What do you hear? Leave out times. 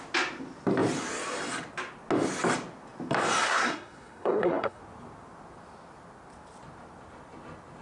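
Wood scraping on wood.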